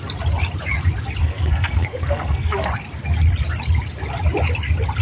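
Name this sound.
stream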